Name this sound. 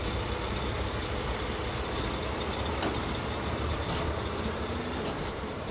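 truck engine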